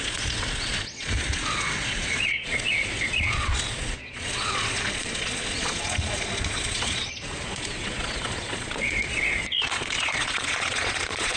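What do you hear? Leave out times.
Small birds chirping in the background, broken off briefly several times.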